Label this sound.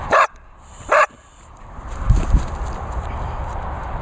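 dog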